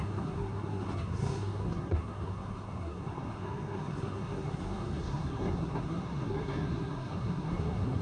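Front-loading washing machine running a quick wash, a steady low hum as the drum turns the laundry. A single sharp knock about two seconds in.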